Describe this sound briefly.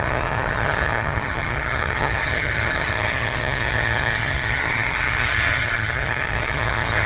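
Twin-engine jet airliner's turbofan engines idling on the ground: a steady rushing hum over a low rumble, with a thin, constant high whine.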